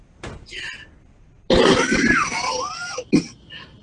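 A woman coughing and clearing her throat, in one bout lasting about a second and a half, starting a little before halfway.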